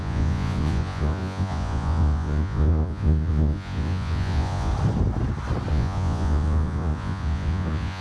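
Wind buffeting the microphone in uneven gusts, mixed with the steady rush of road traffic.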